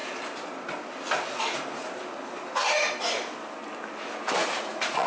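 Paper and plastic craft pieces being handled on a tabletop, making small rustles and clatters. A louder short burst comes about two and a half seconds in, and a couple of knocks near the end.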